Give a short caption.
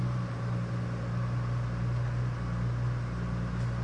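Classic Porsche 911 race car's air-cooled flat-six engine idling steadily, with no words over it.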